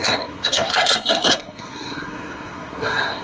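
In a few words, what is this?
lumber handling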